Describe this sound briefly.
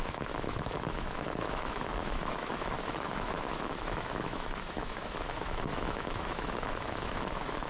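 Steady rain falling.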